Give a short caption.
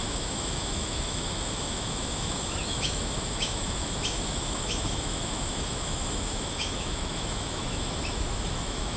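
Steady high-pitched insect chorus that keeps going without a break.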